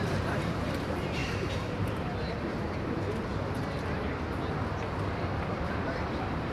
Zuidplein, Amsterdam, Netherlands - Zuidplein Ambience
Zuidplein, a "public" plaza in the Zuidas business district of Amsterdam. voices, birds, distant traffic. Binaural recording
Noord-Holland, Nederland, 10 June 2009, ~12:00